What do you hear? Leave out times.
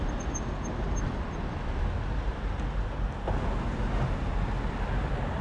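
Street traffic around a moving bicycle, with wind rumble on the microphone.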